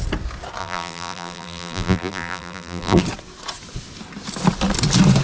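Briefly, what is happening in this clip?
Handling sounds from a cooler and truck cab: aluminium beer cans knocking and clinking together as they are pulled out of the cooler, among a string of thumps and clicks from the lid and things being moved about.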